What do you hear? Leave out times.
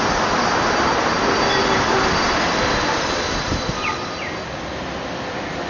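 Electric transit vehicles running past: a steady high whine and squeal over a rumbling hum.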